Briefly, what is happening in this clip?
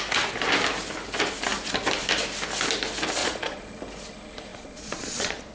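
Rustling and clicking handling noises.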